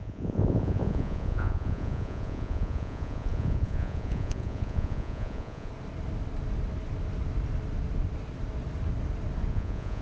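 Low, steady engine rumble from the yard tug coupled to the new subway car, with wind blowing across the microphone. A faint steady hum joins about halfway through.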